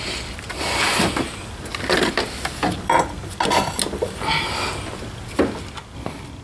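Metal hand tools clinking and scraping on an engine motor-mount bolt and bracket as a wrench works the bolt loose: a string of separate sharp clicks and knocks, the loudest about two and a half seconds in. The bolt's threaded hole is stripped.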